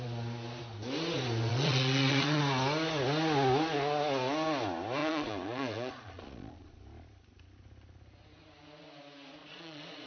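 KTM EXC 250 two-stroke enduro motorcycle engine revving hard under load on a steep climb, its pitch rising and falling quickly as the throttle is worked, then fading away about six seconds in. A quieter engine builds up again near the end.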